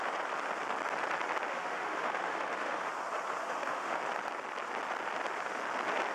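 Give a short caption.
Steady rushing noise of a jet boat under way on a river: wind and water spray washing over the boat, with no distinct engine note standing out.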